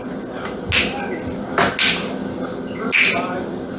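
Finger snaps: three sharp single clicks, roughly a second apart.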